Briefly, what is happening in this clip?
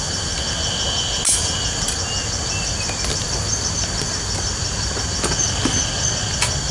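Insects chirping steadily in a high, pulsing drone, with sharp snips of pruning shears cutting durian fruit stems.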